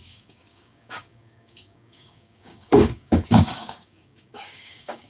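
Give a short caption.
Thrown screwdrivers striking a wooden target board.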